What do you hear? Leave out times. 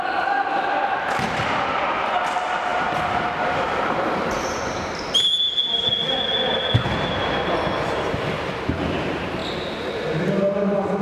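Indoor futsal play in an echoing sports hall.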